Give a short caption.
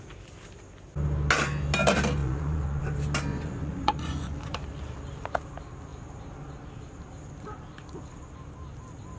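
Metal pot and utensils clinking and clattering in several short bursts of handling, over a steady high drone of insects.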